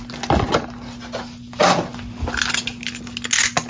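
Cardboard trading-card boxes and foil card packs being handled by gloved hands: scattered rustles and taps, with a sharp knock about two seconds in and a quick cluster of taps near the end.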